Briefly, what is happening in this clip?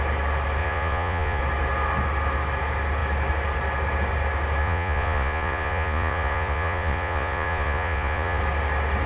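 Passenger train running, heard from inside the carriage: a steady heavy rumble with a constant whine.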